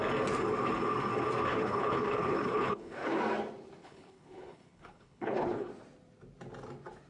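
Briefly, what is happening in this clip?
Drill press motor running while drilling a hole through a round metal plate: a steady mechanical hum with a constant whine.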